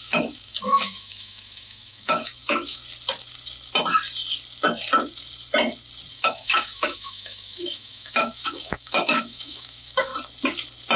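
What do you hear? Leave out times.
Garlic, onion and ginger sizzling in hot oil in a stainless steel pot, stirred with a metal spoon that clicks and scrapes against the pot many times.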